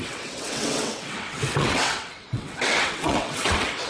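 A few soft knocks and rustles, the loudest near three seconds in, over a faint background hiss.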